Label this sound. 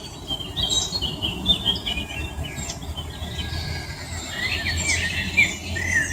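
birds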